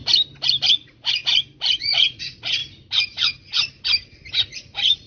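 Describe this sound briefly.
Javan myna singing: bursts of sharp clicks, harsh chatter and short whistled notes, with brief pauses.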